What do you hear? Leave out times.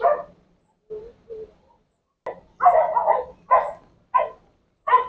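A dog barking: a few scattered barks.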